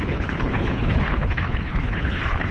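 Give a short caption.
Mountain bike descending a forest dirt and gravel track: a steady low wind rumble on the action camera's microphone over the crunch and chatter of the tyres and the bike rattling over the rough surface.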